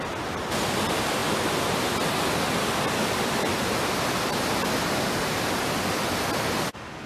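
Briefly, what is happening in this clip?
Steady rush of a shallow mountain river running over a bed of boulders.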